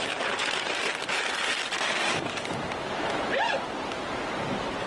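Cardboard box and paper packing rustling and scraping as a new clutch friction plate is lifted out by hand, busiest in the first couple of seconds.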